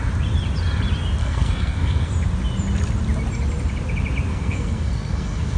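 Small birds chirping around a lakeside over a steady low outdoor rumble of wind on the microphone, with a quick run of repeated chirps about three and a half seconds in.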